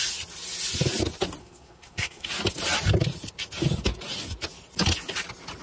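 Paper being pressed and rubbed flat by hand and with a smoothing tool on a cutting mat, with scraping strokes and several short soft knocks as the glued envelope is handled.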